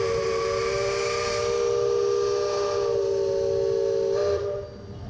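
Steam whistle sounding one long, steady blast, a chord of several tones over a hiss. It cuts off abruptly just before four and a half seconds in.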